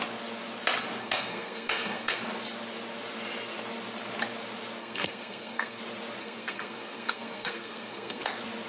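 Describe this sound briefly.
Hammer blows, metal on steel, on a flywheel puller to break a rusted flywheel loose on a 1995 Polaris Sportsman 400 two-stroke engine.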